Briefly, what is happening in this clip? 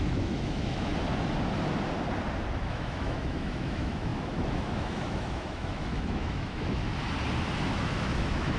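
Ocean surf breaking and washing up the beach, with strong wind buffeting the microphone.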